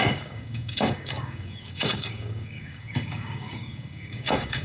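Cleaver chopping garlic and shallots on a thick round wooden chopping block: single sharp chops about a second apart, with a quick double chop near the end.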